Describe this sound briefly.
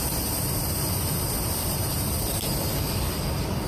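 Butane jet torch lighter's flame hissing steadily as it toasts and lights the foot of a cigar.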